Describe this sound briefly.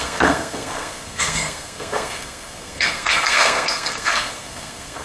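Workbench handling sounds as a clamp is set on a wooden block.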